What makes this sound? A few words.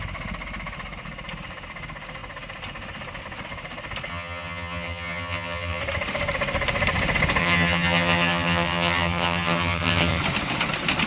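steam whistle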